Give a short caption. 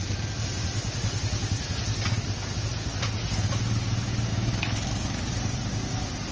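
An engine running steadily at idle.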